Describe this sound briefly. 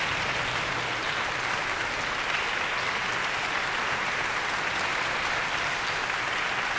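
Concert hall audience applauding, greeting the soloists before the piece begins.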